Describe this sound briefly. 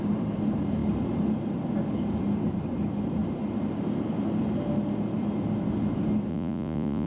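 Boeing 777's jet engines running steadily, heard from inside the passenger cabin as an even rushing noise with a steady low hum.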